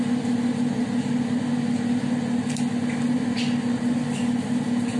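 Steady low electrical hum with a few faint clicks of knitting needles working stitches in wool.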